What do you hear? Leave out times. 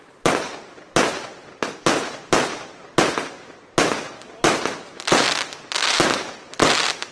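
J-Fireworks Storm firework battery firing shot after shot.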